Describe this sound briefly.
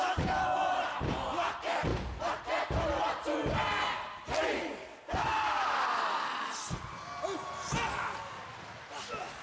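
Kapa haka group performing a haka.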